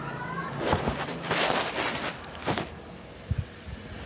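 A small puppy playing on a fabric couch: a brief high-pitched whine in the first half-second, then a few short bursts of rustling and scuffling against the cushions.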